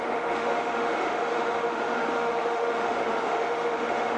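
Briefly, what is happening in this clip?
Steady machine hum with a constant high whine from the equipment of a railway bogie-exchange shed, unchanging in pitch and level.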